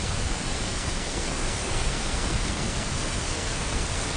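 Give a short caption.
Steady hiss of the recording's background noise, with no other distinct sound.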